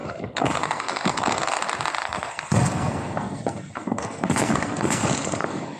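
Fireworks going off: a dense run of rapid crackling pops with several louder bangs mixed in.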